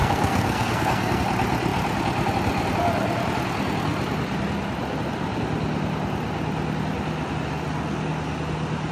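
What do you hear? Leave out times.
Diesel engines of concrete-pumping machinery running steadily, a continuous loud drone with a low steady hum.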